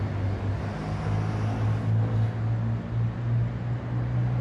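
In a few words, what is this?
engine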